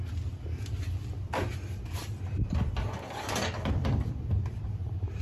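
A 1997–98 Lasko Ultra Force box fan (model 3700) running with a steady low hum. Several sharp knocks and clatters, the loudest sounds here, come between about one and a half and four and a half seconds in.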